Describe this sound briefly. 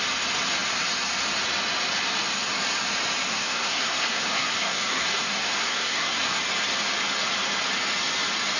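A standing steam tram locomotive venting a jet of steam sideways at track level: a loud, steady hiss that runs on without a break.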